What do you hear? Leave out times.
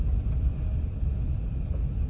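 Low, steady rumble inside the cabin of a taxiing Airbus A380-800, from its engines at low power and its wheels rolling on the taxiway.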